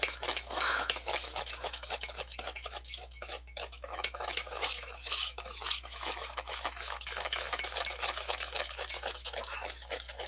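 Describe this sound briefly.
Wire balloon whisk beating dalgona coffee mixture by hand in a stainless steel bowl, with rapid, steady strokes clattering against the metal. The mixture of sugar, coffee and water is being whipped into foam and has started to turn heavy.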